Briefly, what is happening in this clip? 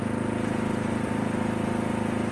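Murray lawn mower's small engine running steadily at one constant speed while bagging leaves.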